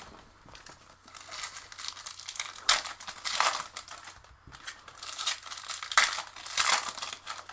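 Crinkling and tearing of the wrapping as a sealed box of hockey trading cards is opened: irregular rustles and crackles, with louder rips about three seconds in and again near the end.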